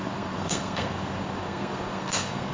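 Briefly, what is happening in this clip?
Small scissors snipping side shoots off a juniper stem.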